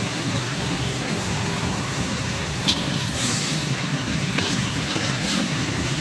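Steady low background rumble, with a single short click about two and a half seconds in.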